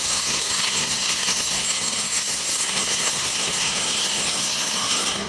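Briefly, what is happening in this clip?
Steel arc welding.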